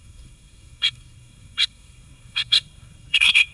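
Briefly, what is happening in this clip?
Sooty-headed bulbul singing in a loud, full-voiced way: short bright whistled notes come scattered through.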